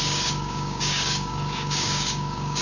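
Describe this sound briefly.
Old air spray gun run at about 100 psi, spraying paint in many short hissing bursts.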